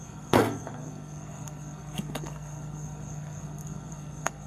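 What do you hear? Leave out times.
Steady chirring of insects, with a few short knocks and clicks from condiment squeeze bottles being handled and set down.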